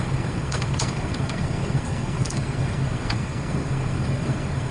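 Phillips screwdriver retightening the small screws of a height limit collar on a metal post: a few scattered light metallic clicks, the sharpest about a second in, over a faint steady low hum.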